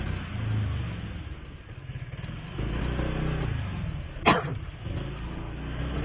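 Motorcycle engine running at low speed, swelling briefly from about two and a half seconds in. A single short, sharp sound cuts through about four seconds in.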